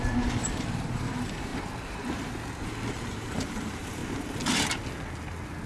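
A small engine running steadily, with a short burst of noise about four and a half seconds in.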